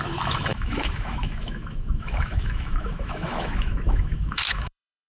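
Shallow seawater sloshing and trickling around someone wading, with wind rumbling on the microphone. A short sharp burst of noise near the end, then the sound cuts off abruptly.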